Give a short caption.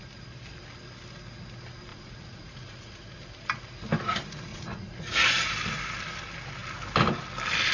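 Egg omelette cooking in a square nonstick pan.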